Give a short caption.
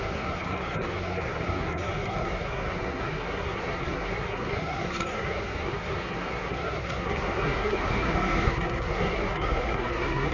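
Westlander passenger train moving slowly past.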